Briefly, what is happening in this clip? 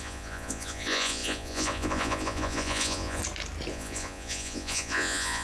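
Close-up eating sounds of yam fufu and soup eaten by hand: chewing, lip smacks and small wet clicks.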